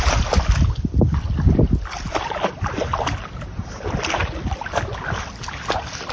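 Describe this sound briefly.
Shallow canal water sloshing and splashing as a person wades through it working a net, with wind gusting on the microphone.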